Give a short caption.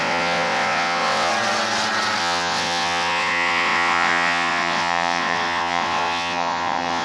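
Race motorcycle engines running out on the circuit: a steady mechanical drone of several engine tones that waver slightly, with no single bike passing close by.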